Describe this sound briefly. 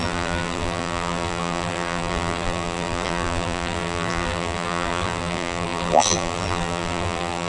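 Golf driver striking a ball off the tee.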